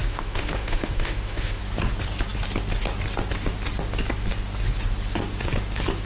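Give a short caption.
Hands shuffling a deck of oracle cards.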